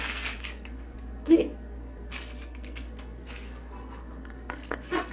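Crinkling and rustling of a woven plastic shopping bag and a fabric cat mat as a kitten pokes around them, in many small crackles. A brief vocal sound about one and a half seconds in is the loudest moment.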